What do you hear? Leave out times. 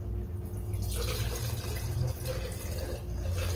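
Diesel fuel pouring from a plastic jerry can's spout into a glass beaker, splashing into the liquid.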